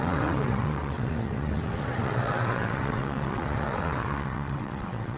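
Scania OmniLink city bus driving, heard from inside the passenger cabin: steady engine hum and road noise. A short click comes near the end.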